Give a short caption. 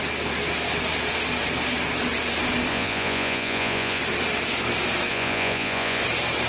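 Fish feed pellet line running: a low steady hum of electric motors with a continuous rushing hiss of pellets tumbling and sliding in a rotating drum.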